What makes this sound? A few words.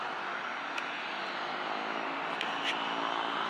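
jet engine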